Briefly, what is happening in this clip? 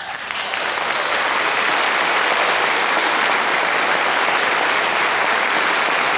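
Concert audience applauding.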